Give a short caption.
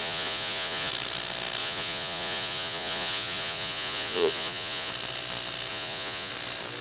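AC TIG welding arc on aluminum: a steady hiss over a low hum while the filler rod is melted into a lap joint.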